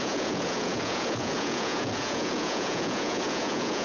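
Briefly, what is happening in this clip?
Dense fireworks barrage, aerial shells and ground-level fireworks going off so thickly that the bursts and crackle run together into one continuous loud noise, picked up on a phone's microphone.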